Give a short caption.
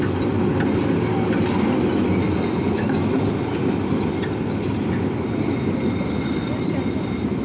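Two coupled Konstal 105N-family high-floor tramcars rolling past on curved track, with a steady wheel rumble and many sharp clacks over rail joints and points. The sound slowly fades as the tram moves away.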